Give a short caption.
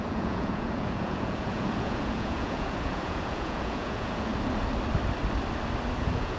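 Shallow river rushing over stony riffles, a steady rushing of water, with wind rumbling on the microphone.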